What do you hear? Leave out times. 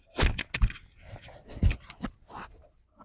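Irregular rustling and scraping in short bursts, with a few sharp knocks.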